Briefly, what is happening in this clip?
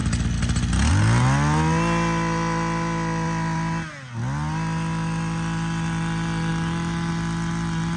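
Mitsubishi TL26 26cc two-stroke brush cutter engine running.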